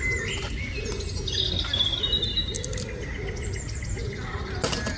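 Birds chirping in the background; near the end, one sharp knock with a brief clatter as a flipped plastic water bottle lands on a concrete ledge.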